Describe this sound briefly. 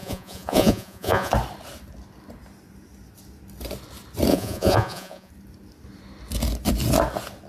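Chef's knife cutting on a wooden chopping board.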